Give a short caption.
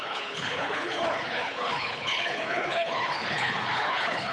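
Live high school basketball play in an echoing gym: a basketball bouncing on the hardwood court, sneakers squeaking, and players' and crowd voices.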